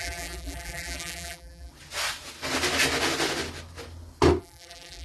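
Hands rubbing and smoothing a round of semolina bread dough on a board dusted with dry semolina: a soft, grainy rubbing. One sharp knock comes about four seconds in.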